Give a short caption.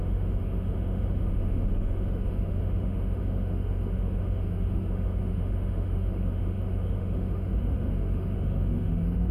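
Vehicle engine idling steadily while stopped, a low rumble heard from inside the cab.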